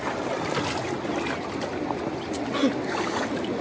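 River water rushing steadily, an even hiss of current with a few faint short splashy sounds in it.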